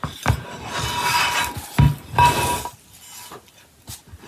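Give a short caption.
Handling sounds on a craft tabletop as a ribbon bow is tied.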